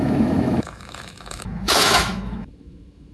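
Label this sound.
electric kettle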